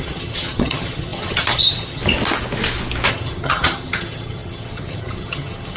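A steady low hum with scattered small clicks and rustles.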